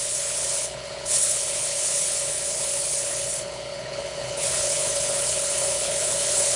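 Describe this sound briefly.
A hose-fed power sprayer working on car suspension parts: a steady motor whine under a loud hiss of spray.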